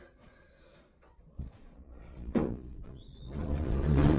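Lift's automatic sliding doors opening on arrival at the ground floor: a light click, a sharp clunk about two and a half seconds in, then a short rising whine and a swelling rush as the doors slide open near the end.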